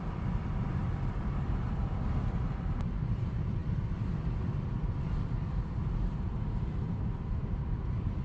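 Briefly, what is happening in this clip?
Steady low road rumble of a moving car, with no sharp events and no change in level.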